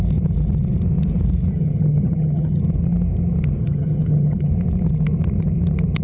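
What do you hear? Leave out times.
Steady low rumble of wind buffeting the microphone and a knobby mountain-bike tyre rolling on wet asphalt, picked up by an action camera mounted beside the front wheel at riding speed. A few sharp ticks sound through it.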